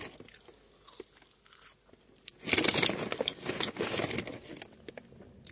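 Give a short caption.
Paper takeaway packaging crinkling and rustling in three bursts with quiet gaps between, along with crunchy chewing as skin-on fries are eaten.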